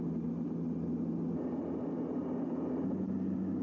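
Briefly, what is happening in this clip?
Cabin drone of a Beech 200 King Air's twin PT6A turboprops in flight: a steady low hum of propeller and engine tones.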